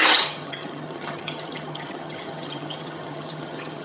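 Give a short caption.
A crown-capped bottle of Guinness Extra Stout opened with a bottle opener: a small click.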